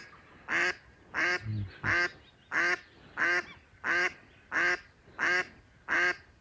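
A live decoy mallard hen quacks in a long, even series, about one and a half calls a second. She is calling to draw drakes in. There is a soft low thump about one and a half seconds in.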